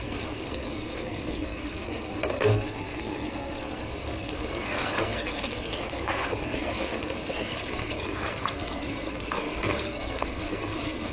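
Chicken pieces in a thick masala gravy sizzling and bubbling in a nonstick pot as they are braised down on medium heat and stirred with a wooden spatula, with small scrapes and clicks from the stirring. A single sharp knock about two and a half seconds in is the loudest sound.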